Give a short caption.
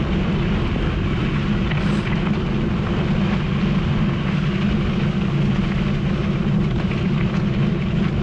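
Wind rushing over an action camera's microphone on a mountain bike at about 30 km/h, mixed with the tyres rolling on a gravel road, with a few faint ticks of gravel.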